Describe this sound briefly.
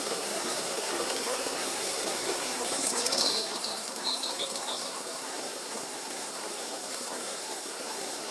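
Steady rushing outdoor noise with short high bird chirps now and then.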